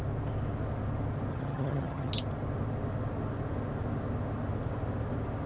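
Steady low hum inside the cabin of a 2005 Honda Odyssey minivan, with one short high beep from the navigation unit about two and a half seconds in.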